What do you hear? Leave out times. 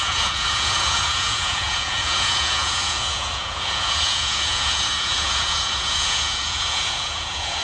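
Steady rush of wind and road noise from a moving car pacing a running steam locomotive.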